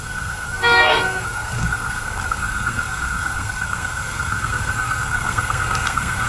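Diesel locomotive horn sounding one short chord blast about half a second in, over a steady low rumble that slowly grows louder as the train draws closer.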